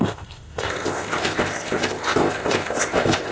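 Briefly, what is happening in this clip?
Horse-drawn cab.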